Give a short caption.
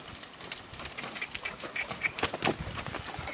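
Horse's hoofbeats on the soft sand footing of a round pen, an irregular run of dull thuds that grows louder as the horse comes closer.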